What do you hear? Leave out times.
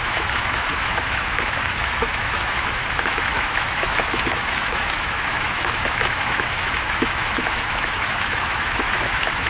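Steady rain falling, with many individual drops pattering and ticking on nearby surfaces and now and then a louder drop standing out.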